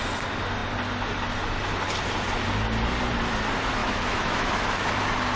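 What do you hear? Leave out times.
Nissan GT-R police car driving in city traffic among other cars.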